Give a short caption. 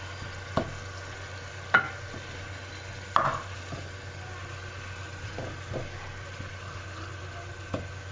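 Wooden spatula stirring minced meat frying in oil in a metal karahi, with irregular knocks and scrapes against the pan over a low sizzle.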